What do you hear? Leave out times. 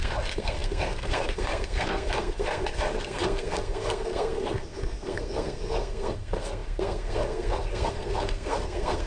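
Spatula scraping and knocking against a pan while stirring a thick, sticky milk-powder and coconut-milk mixture: a quick, irregular run of scrapes and taps.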